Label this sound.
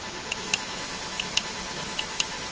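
computer keyboard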